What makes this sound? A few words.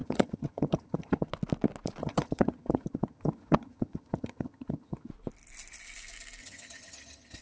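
tapping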